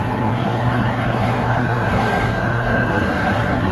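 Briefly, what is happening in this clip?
Electric hair clippers running with a steady buzz.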